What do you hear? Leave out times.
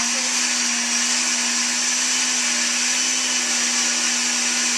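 Countertop glass-jar blender running steadily at one pitch, blending spinach, banana and coconut milk into a green shake.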